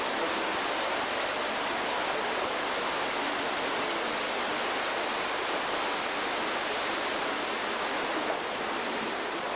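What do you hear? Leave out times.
Steady, unbroken rush of water flowing through a limestone cave stream.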